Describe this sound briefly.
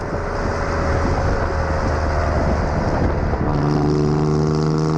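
Stock exhaust of an Alfa Romeo Giulia Quadrifoglio's 2.9-litre twin-turbo V6, heard at the tailpipes while driving: the engine accelerates with its pitch climbing and dropping back at each gear change.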